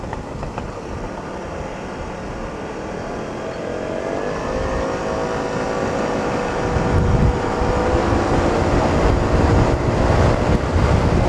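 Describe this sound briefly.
Scooter engine and wind buffeting on a helmet-mounted microphone while riding.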